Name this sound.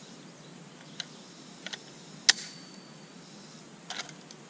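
rifle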